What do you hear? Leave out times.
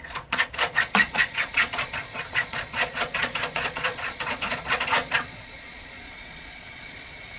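Water running steadily from a leaking valve on a solar water heater's pipework, a constant hiss.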